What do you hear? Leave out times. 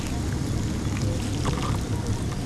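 Hot water scooped from a wok with a bowl and poured over a crocodile's hide, splashing and trickling onto the skin and the leaves under it. A faint steady low hum runs underneath.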